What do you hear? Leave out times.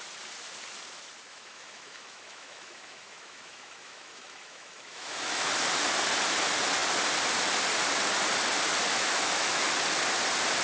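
Small alpine waterfalls and cascades splashing over rock ledges and boulders: a steady rushing of falling water.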